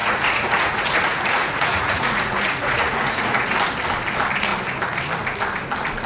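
Audience applauding, a dense patter of many hands clapping that tails off a little toward the end.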